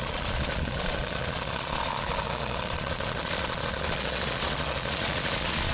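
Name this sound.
paramotor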